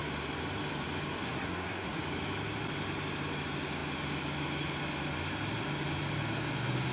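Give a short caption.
Heavy diesel engine of a log-laden logging truck running steadily.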